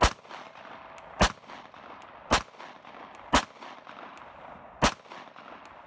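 Glock 19X 9mm pistol firing six single shots, spaced about one to one and a half seconds apart.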